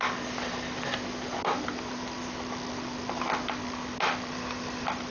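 Small screwdriver clicking and tapping against screws and the plastic underside of an Ergo M5200N laptop as its base screws are driven back in: about seven sharp clicks at irregular intervals, over a faint steady hum.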